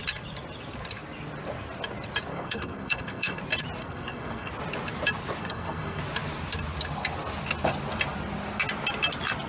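Scattered metallic clicks and clinks of hand tools and loosened parts on an Isuzu 4HE1 diesel engine as the heater hose pipe is unbolted, with a quick run of clicks near the end.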